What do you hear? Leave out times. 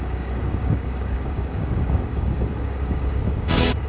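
Riding inside a CNG auto-rickshaw: its small engine running steadily with a low road rumble.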